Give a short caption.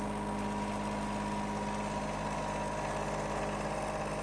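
Denyo DPS-50SSB soundproofed diesel-engine screw air compressor running steadily, an even, unchanging engine hum.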